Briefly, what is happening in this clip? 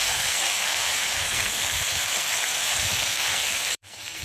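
Potato chunks sizzling in hot oil in a kadai while being stirred with a metal spatula.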